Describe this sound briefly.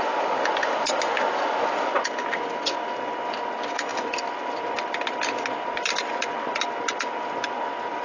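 Handling noise from assembling a flat-pack wooden bench.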